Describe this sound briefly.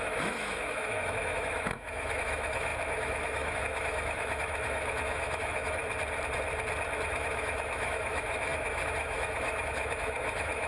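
Big-block Ford V8 in a front-engine-mounted dragster running loudly at a low, steady idle, heard close up from the car itself.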